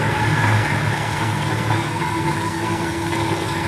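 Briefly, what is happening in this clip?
Food waste disposer under a stainless steel sink running with a steady motor hum, with tap water pouring into the drain.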